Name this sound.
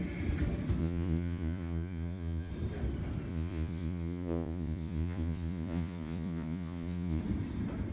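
freight train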